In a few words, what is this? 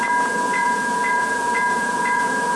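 crossing bell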